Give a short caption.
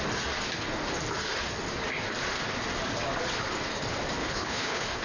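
Heavy rain falling steadily, with a few light ticks scattered through it.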